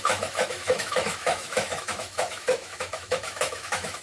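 Eggs and sugar being beaten by hand with a utensil in a plastic mixing bowl: quick, even strokes, about four or five a second, clicking against the bowl and slapping the liquid.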